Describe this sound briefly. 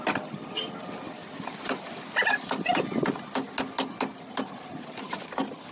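Dry vines and twigs snapping and crackling as they are pulled and cut from an old wall.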